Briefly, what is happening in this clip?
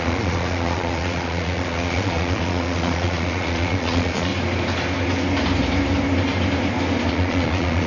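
Model train running on layout track: a steady low hum with light clicking from the wheels and track.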